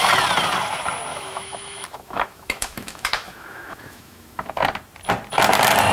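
A hand tool backing out the screws of a Honda S2000's front bumper lip from underneath, making rapid metallic clicking. The clicking comes in two runs, one starting just after the start and one near the end, with a few single clicks between them.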